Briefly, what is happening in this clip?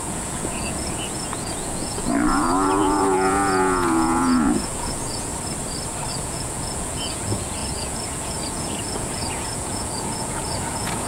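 African buffalo bellowing in distress as lions hold it.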